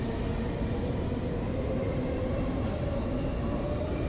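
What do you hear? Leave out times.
A JR 651 series electric train pulling out of the platform and gathering speed past, with a steady rumble of wheels on rail and running gear.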